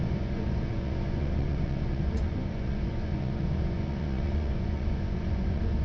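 Mazda RX-8 race car's rotary engine idling steadily, heard from inside the stripped-out cabin.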